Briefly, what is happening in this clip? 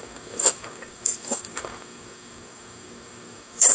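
Close-up eating sounds of a person slurping and chewing bún bò Huế noodles: scattered wet mouth clicks and short slurps.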